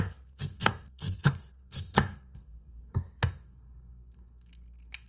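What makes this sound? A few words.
knife chopping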